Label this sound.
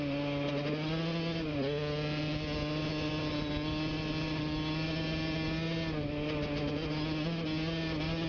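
dirt bike engine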